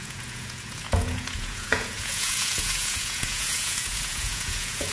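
Sliced onion and chopped garlic sizzling in ghee in a wok. Two knocks come about a second in, then a wooden spatula stirs and scrapes the mixture and the sizzle grows louder.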